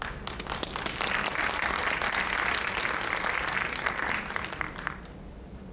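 Audience applauding: a few scattered claps about half a second in, swelling to full applause, then dying away about five seconds in.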